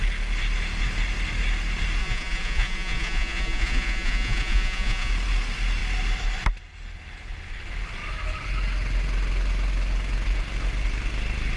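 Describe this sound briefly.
Racing kart engine running at speed, heard onboard over a steady hiss.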